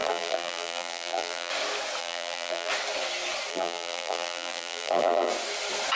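Wooden spoon stirring and knocking in an aluminium saucepan of silverfish (omena) simmering on the stove, over a steady hiss from the pot. A few louder scrapes come in the last couple of seconds.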